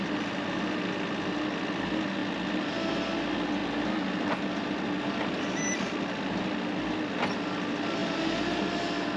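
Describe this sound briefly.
Bobcat Toolcat's diesel engine running steadily while it works a toothed stump bucket down into the ground to dig a post hole.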